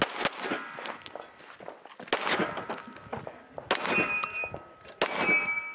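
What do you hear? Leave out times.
Handgun shots fired in a stage of a 3-gun match, about a dozen, several in quick pairs.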